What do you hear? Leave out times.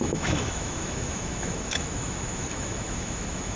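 Insects trilling steadily in one unbroken high note.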